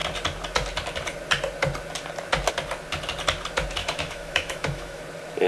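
Computer keyboard typing: a run of irregular keystroke clicks as a password is entered and retyped at a terminal prompt.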